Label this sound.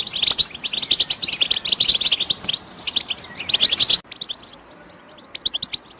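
goldfinch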